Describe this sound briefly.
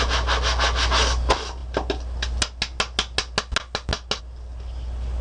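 A stiff-bristled brush scrubbing back and forth over the ribbed plastic needle bed of a Bond Ultimate Sweater Machine, in rapid rasping strokes.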